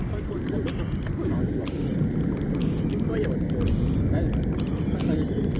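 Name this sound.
wind and surf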